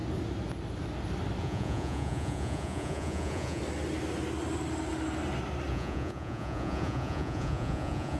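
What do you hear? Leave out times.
Heavy diesel trucks running past close by in steady road traffic: a continuous engine drone and tyre rumble.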